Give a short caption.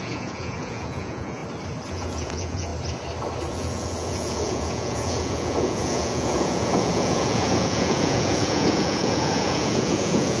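Korail ITX-Saemaeul electric multiple unit passing through the station without stopping.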